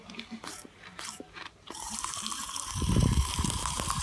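Pop Rocks popping candy crackling in an open mouth: a dense run of tiny sharp pops and fizz that starts about two seconds in, after a few faint mouth clicks.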